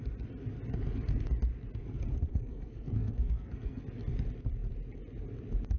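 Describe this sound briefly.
Model train rolling along its track, heard through a camera riding on the train: a steady low rumble from the wheels and the car, with a few sharp clicks as the wheels pass rail joints and turnouts.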